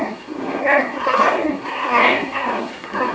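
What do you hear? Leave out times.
Five-week-old Bolonka Zwetna puppies growling and yipping in play, a quick run of short growls one after another.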